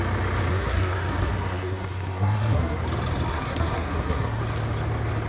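Diesel engine running steadily with a low drone, swelling slightly about two and a half seconds in.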